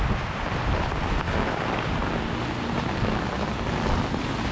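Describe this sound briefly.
Steady rain falling, with wind rumbling on the action camera's microphone. A motor vehicle's engine hum comes through in the latter part.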